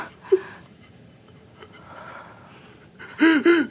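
A man sobbing: a gasping inhale, a short whimper about half a second in, then two broken, rising-and-falling sobbing cries near the end.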